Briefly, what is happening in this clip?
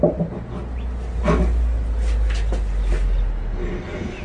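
Cast-iron saddle of a Harbor Freight mini mill sliding onto its freshly oiled dovetail ways: a low rumble of metal gliding on metal, smooth, with a few small clicks and knocks.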